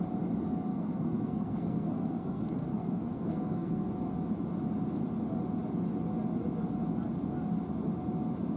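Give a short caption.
Steady cabin noise inside a Boeing 777-300ER taxiing: its GE90-115B engines at low taxi power together with the cabin air, an even rumble with a faint steady whine above it.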